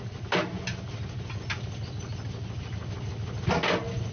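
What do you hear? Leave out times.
Whirlpool front-loading washing machine tumbling a drum load of stones.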